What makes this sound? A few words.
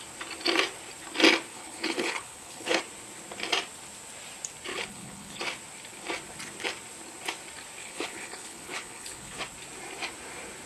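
fried potatoes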